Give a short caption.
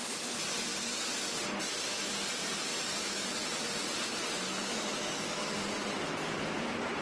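Heavy rain falling on the workshop roof: a steady, loud hiss.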